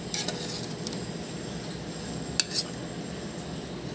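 A spoon scraping and clinking against a metal pot while stirring and scooping thick fish curry, over a steady low hiss. A sharp clink comes a little under two and a half seconds in.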